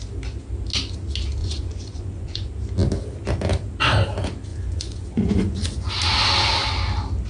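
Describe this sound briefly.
A sheet of glossy origami paper being folded and creased by hand on a table: faint scattered crackles, snaps and taps.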